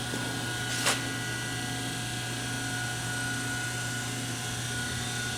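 Steady electrical mains hum with a few constant tones, and one brief hiss about half a second in.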